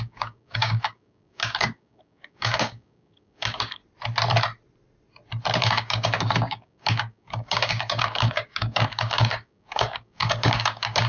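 Typing on a computer keyboard to enter a web address: scattered keystrokes in short clusters at first, then fast continuous typing from about halfway in.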